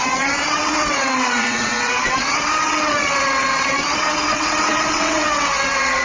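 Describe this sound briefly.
Electric plunge router running at full speed with its bit cutting into a timber beam to bore a hole. The steady high motor whine keeps dipping and recovering in pitch as the bit takes load in the wood.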